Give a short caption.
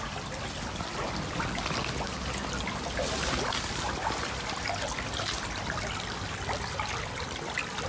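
Shallow stream rippling and trickling over stones and concrete blocks, with a few sharp clicks scattered through it.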